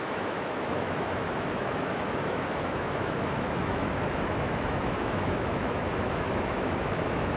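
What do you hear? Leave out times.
Steady rush of shallow river water flowing over stones.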